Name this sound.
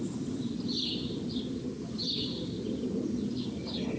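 bird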